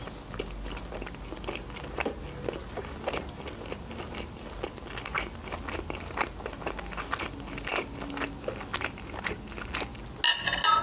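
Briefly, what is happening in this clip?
Close-miked chewing and soft wet mouth sounds of someone eating boiled pelmeni dumplings off a fork, with many small clicks.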